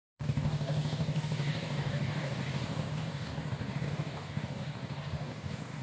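Motorcycle engine running close by, a steady low throb that eases slightly near the end.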